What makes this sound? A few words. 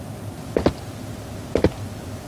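clicks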